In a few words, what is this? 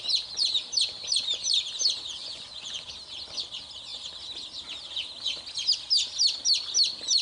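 chicks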